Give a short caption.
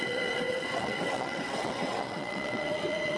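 Class 387 electric multiple unit running close past along the platform while accelerating.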